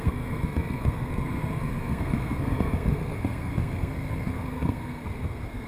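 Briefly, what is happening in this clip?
Yamaha MT-07's parallel-twin engine running as the bike rides along, its pitch rising and falling slowly as it speeds up and eases off, with wind noise over the microphone.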